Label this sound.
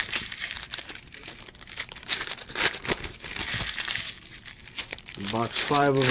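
card pack wrapper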